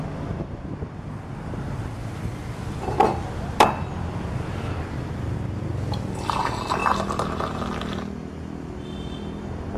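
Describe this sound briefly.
Tea-stall glasses and utensils clinking.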